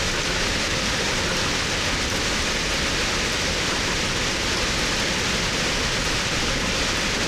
19:21 Berlin Bürknerstr., backyard window - Hinterhof / backyard ambience